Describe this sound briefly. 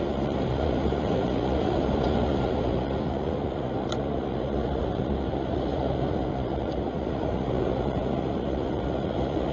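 Ocean surf washing against a rock ledge: a steady rushing noise that swells and eases a little.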